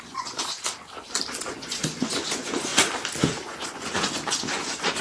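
Young nursing puppies whimpering and squeaking faintly, with soft irregular clicks and shuffling from the litter at the teats.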